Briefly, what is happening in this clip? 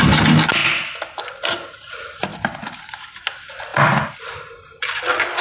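Hacksaw cutting through a blue plastic water pipe with quick back-and-forth strokes.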